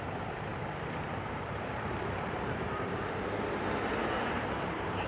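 Road traffic passing: a motorcycle and then a small car going by, their engines heard as a steady rumble.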